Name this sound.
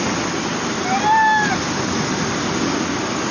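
monkey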